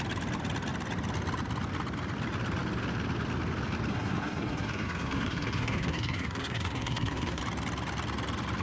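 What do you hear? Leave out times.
Radial engines of several North American T-28 Trojan trainers running at low taxi power as the planes roll past one after another, a steady low engine drone with propeller noise.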